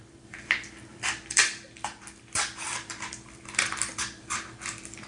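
Kitchen scissors snipping and crunching through a king crab leg shell, a series of irregular sharp cracks several times a second.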